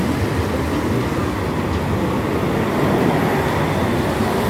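Steady rumble of road traffic, with no single event standing out.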